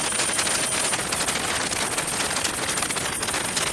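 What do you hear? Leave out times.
Helicopter engine and rotor noise heard from on board: a steady dense rush with a thin high whine running through it.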